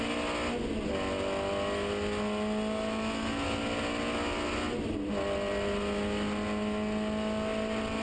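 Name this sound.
race car engine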